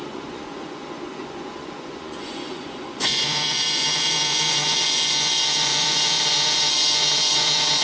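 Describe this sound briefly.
AC TIG welding arc buzzing steadily while fusing an aluminium sensor fitting into an aluminium 2JZ-GE cylinder head.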